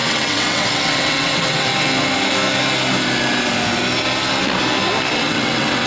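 Radio-controlled scale model of an SA-319B Alouette III helicopter in flight, its engine and rotors running steadily as it flies past and away. A brief knock about four and a half seconds in.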